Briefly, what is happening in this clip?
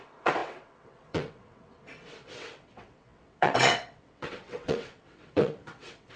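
Kitchen clatter.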